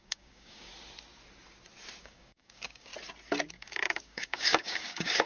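Two sharp clicks near the start, then a soft hiss. About two seconds in, a metal tool starts scraping and crunching through wet, gritty soil in a quick run of clicks and scrapes.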